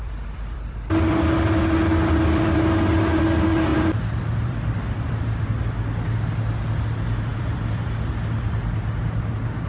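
Steady low hum of the car ferry Schulpengat's engines and machinery, heard on its car deck. About a second in, a loud steady tone with overtones sounds for about three seconds and cuts off sharply.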